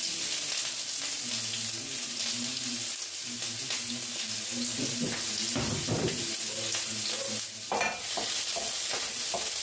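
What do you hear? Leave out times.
Food sizzling in hot olive oil in a frying pan, a steady hiss.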